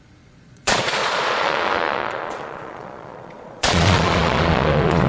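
A 7.62×39 rifle shot from a Romanian AKM about a second in, its echo rolling away through the woods; the shot misses and sets nothing off. A second shot about four seconds in detonates a half pound of Tannerite: a heavier, deeper blast followed by a long rumbling echo.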